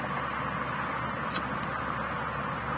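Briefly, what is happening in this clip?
Steady, even background noise like distant traffic or wind.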